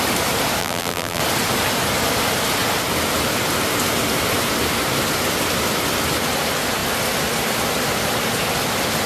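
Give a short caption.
Steady rushing noise of heavy water, with no pauses.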